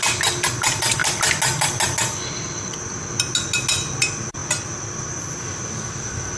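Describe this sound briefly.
Wire whisk beating eggs in a glass bowl.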